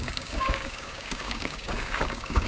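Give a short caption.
Mountain bike clattering over rough, rooty ground: irregular knocks and rattles from the bike, over a low rumble.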